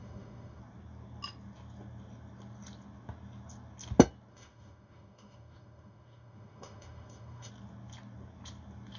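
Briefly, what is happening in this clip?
Close-up mukbang eating of rice noodles: chewing and slurping with many small sharp mouth clicks, and plastic chopsticks tapping a porcelain bowl.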